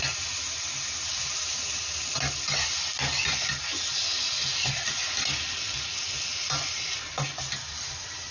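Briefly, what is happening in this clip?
Raw chicken pieces sizzling in hot oil with garlic, ginger and onion in a stainless steel pot, stirred with a metal ladle that clicks and scrapes against the pot now and then. The sizzle slowly dies down over the stretch.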